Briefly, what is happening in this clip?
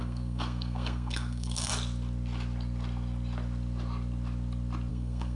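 Crisp crunching bites and chewing of a fried onion ring, close to the microphone.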